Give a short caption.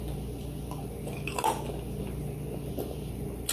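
A person chewing and biting food.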